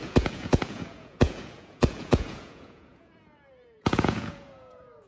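Consumer aerial fireworks going off: a run of sharp bangs a third to half a second apart, then a quick crackling cluster of reports about three and a half seconds in, and more bangs near the end. In the lulls between the bursts come a few short cries that fall in pitch.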